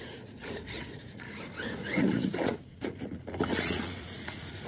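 Electric radio-controlled monster truck driving on asphalt: its motor whines and its tyres squeal and scuff, loudest about two seconds in.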